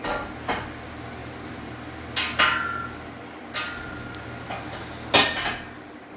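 Metal clanks and knocks from a steel wall-mounted folding squat rack being handled: about six separate strikes, two of them ringing briefly, with the loudest a little past five seconds in.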